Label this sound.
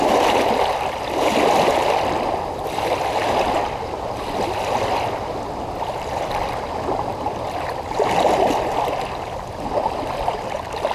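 waves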